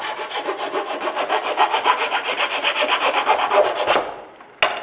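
Hand file rasping over the wooden tip of a bow in quick back-and-forth strokes, rounding off the edges of the string nock so they won't cut the bowstring. The filing stops about four seconds in, followed by a single sharp knock.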